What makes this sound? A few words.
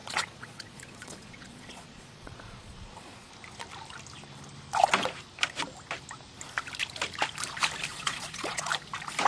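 water splashing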